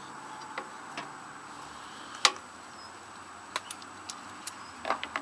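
Scattered, irregular sharp metallic clicks and clinks of hand tools working at a riding mower's engine and starter, the loudest about two seconds in and a small cluster near the end.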